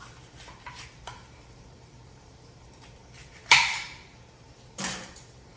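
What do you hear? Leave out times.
Chef's knife cutting a red bell pepper on a cutting board: a few scattered knocks of the blade on the board.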